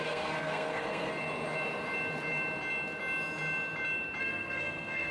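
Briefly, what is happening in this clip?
A freight train rolling past, its wheels clicking in a steady rhythm, with a faint horn in the background.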